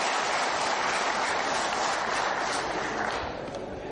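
Audience applauding, dying down about three seconds in.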